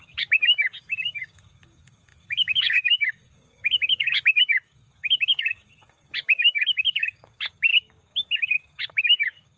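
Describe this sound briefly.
Sooty-headed bulbul calling noisily.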